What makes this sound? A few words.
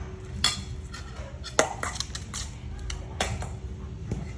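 spoon and bowl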